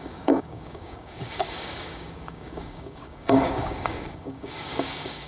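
Pliers working at the plastic lid of a pail: a few sharp plastic clicks and snaps, the loudest about three seconds in, with two short scratchy rasps of plastic in between.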